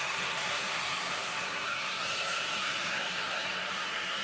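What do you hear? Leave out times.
Heavy diesel construction vehicles, a dump truck and a front-loader tractor, running steadily.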